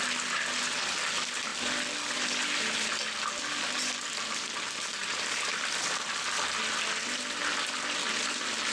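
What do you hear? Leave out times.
Chicken pieces shallow-frying in hot oil in a frying pan: a steady, dense sizzle full of fine crackles.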